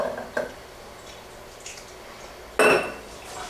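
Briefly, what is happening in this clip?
A metal utensil clanks and scrapes against a stainless steel cooking pot.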